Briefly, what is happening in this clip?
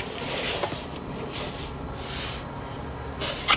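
Unpacking sounds.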